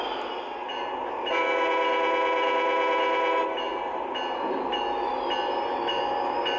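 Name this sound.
model train horn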